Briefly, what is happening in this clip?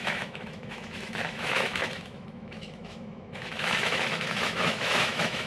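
Clear plastic parcel bag crinkling and crackling as it is opened by hand: a few scattered crackles.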